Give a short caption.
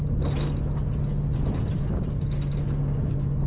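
Motorboat engine running at a steady speed, a constant drone.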